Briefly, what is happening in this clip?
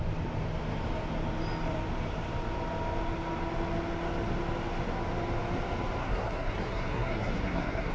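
Tobu 10030 series electric train running, heard from inside the car: a steady rumble of wheels on rails with a motor and gear whine that rises slowly in pitch as the train gathers speed.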